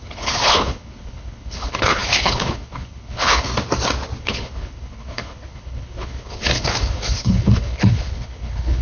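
Stiff leaf-printed paper pages rustling and sliding against each other as they are leafed through and moved about by hand, in several short bursts with pauses between.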